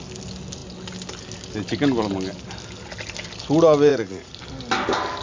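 Short bits of a person's voice, twice, over a steady low hum and hiss, with a brief rushing noise near the end.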